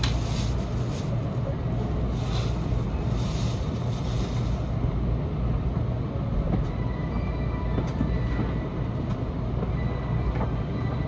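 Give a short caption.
Steady low hum of a stationary N700S shinkansen heard from inside the passenger car, its onboard equipment and air conditioning running while it stands at a station.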